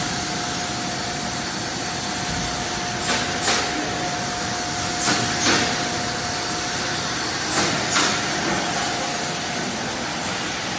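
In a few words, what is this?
packaging machine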